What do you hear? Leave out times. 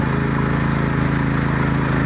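Ruris DAC 7000 ACC2 motor hoe's engine running steadily under load as its rotary tines till dry garden soil.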